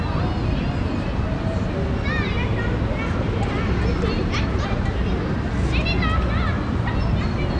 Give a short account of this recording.
Sunny winter day. Lot of people out in the parc, children playing to the left. Street traffic in the back. Microphones: MKH50/MKH30 in MS-stereo configuration in Rode Blimp, Recorder: zoom F8